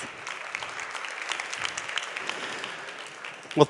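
Audience applauding steadily and fairly quietly, the clapping dying away just before a man starts to speak.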